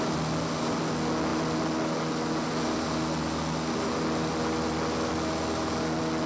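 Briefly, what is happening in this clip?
Single-engine light aircraft's piston engine and propeller running steadily at takeoff power through the takeoff roll and climb-out, heard from inside the cockpit.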